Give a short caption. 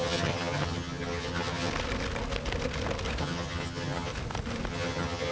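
Wheels of a dog-pulled dryland training cart rolling fast over a dirt trail, a steady rumble with wind buffeting the microphone.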